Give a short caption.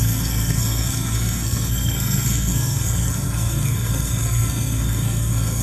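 Lampworking bench torch burning steadily, a hiss over a steady low machine hum.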